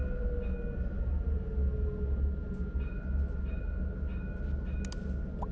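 Dubai Tram running along its track, heard from inside the car: a steady low rumble with a faint whine that dips slightly in pitch and thin steady high tones. A few sharp clicks come near the end.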